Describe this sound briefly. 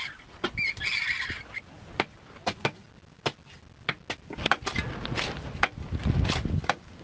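Digging bars and picks striking and scraping the earth and rock floor of a hand-dug well: irregular sharp knocks.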